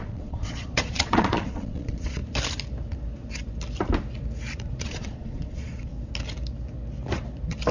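Pokémon trading cards being slid off a small stack and flicked to the front one at a time, giving short card swishes and snaps at irregular intervals, one every second or so.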